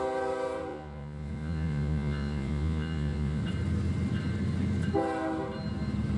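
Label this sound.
train horn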